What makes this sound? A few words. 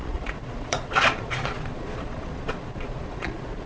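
handling noise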